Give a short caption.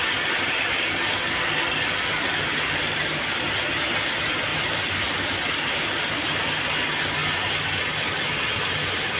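Thread-winding and cord-making machines running in a cord factory: a steady, dense mechanical clatter that keeps up without a break.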